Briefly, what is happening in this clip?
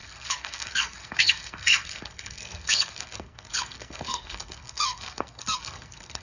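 Six-week-old Cavapoochon puppy whimpering.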